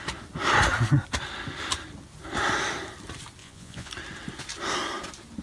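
A person breathing hard from climbing a long flight of stone stairs, a heavy breath about every two seconds, with a few footsteps on the steps.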